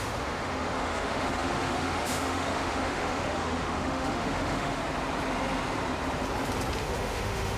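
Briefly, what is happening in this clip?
Tatra 813 8x8 truck's diesel engine running steadily as it crawls through mud.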